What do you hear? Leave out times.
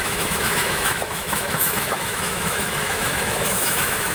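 BCNAHL covered freight wagons rolling past close by: a steady rumble of steel wheels on the rails, with scattered clicks and clatter from the wheels over the rail joints.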